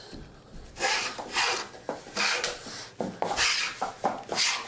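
Hand plane shaving a thin wooden strip in quick repeated passes, a rasping stroke of blade on wood about once or twice a second, with light knocks as the plane is brought back between strokes.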